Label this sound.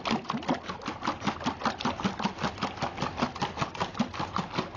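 knife chopping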